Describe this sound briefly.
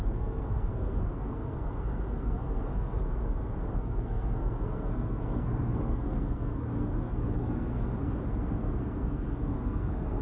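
Steady low rumble of a car driving, heard from inside its cabin: engine and tyre noise at an even level throughout.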